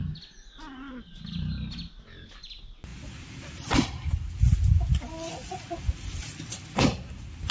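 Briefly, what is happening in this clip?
Chickens clucking, in short wavering calls.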